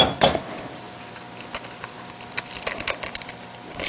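Light clicks and small taps of a spoon and an egg against a glass mixing bowl, with one sharper knock near the end as an egg is cracked on the bowl.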